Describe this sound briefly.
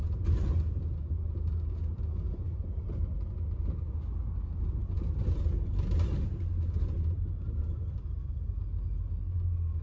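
Double-decker bus on the move, heard from the top deck: a steady low rumble of engine and road noise, growing briefly louder and rougher a few times.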